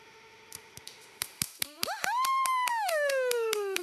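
One person clapping quickly and steadily, starting about a second in. From about two seconds in, a high, drawn-out "woo" cheer rises, holds, and then slowly slides down in pitch.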